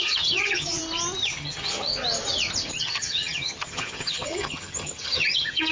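Birds chirping and twittering, a busy run of quick rising and falling calls, with some lower drawn-out calls mixed in near the start and again near the end.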